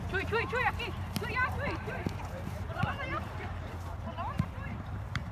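Distant voices of several people calling out over a steady low rumble, with one sharp knock close to four and a half seconds in.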